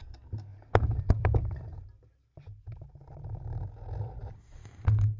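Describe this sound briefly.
Handling noise through a handlebar-mounted action camera as the road bike carrying it is moved: low rumbling with sharp clicks and knocks.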